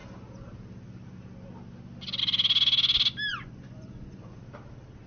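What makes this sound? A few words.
songbird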